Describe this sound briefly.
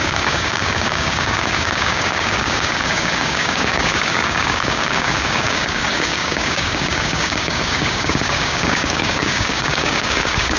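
Typhoon rain falling on wet pavement: a steady hiss of countless small drops splashing into standing water.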